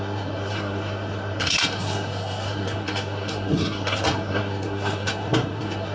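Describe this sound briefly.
Steady mechanical hum of a commercial chicken rotisserie grill running.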